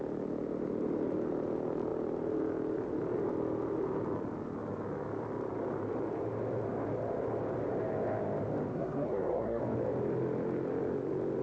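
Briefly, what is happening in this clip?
A field of 500cc Formula 3 racing cars, Coopers among them, racing past together, their single-cylinder engines running hard at high revs.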